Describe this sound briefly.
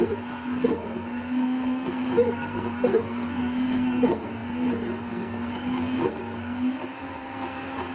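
Electric mixer-grinder motor running steadily, blending milk and cooking oil into thickening eggless mayonnaise, with occasional knocks.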